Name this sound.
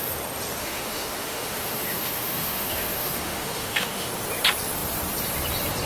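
insects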